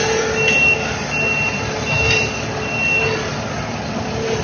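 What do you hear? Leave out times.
Engine of a rail maintenance-of-way track machine running steadily as the machine moves along the track.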